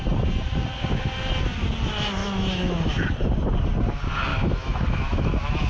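Wind buffeting the microphone over the steady drone of an unseen engine, whose pitch slides down around the middle as it passes.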